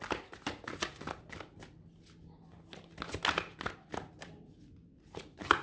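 A thick deck of oracle cards being shuffled by hand, the cards clicking and slapping against each other in uneven bursts with short pauses between.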